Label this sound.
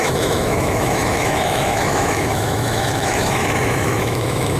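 gas torch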